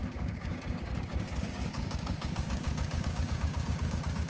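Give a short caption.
Single-cylinder diesel engine of a công nông three-wheeled dump truck running with a fast, even chugging.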